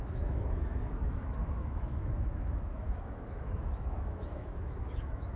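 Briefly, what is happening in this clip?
Strong wind rumbling over the microphone.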